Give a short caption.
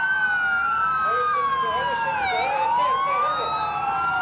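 Several police sirens wailing together, their slow rising and falling sweeps overlapping out of step.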